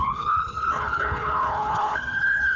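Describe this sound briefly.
Fire truck siren: a rising wail, a slow falling sweep.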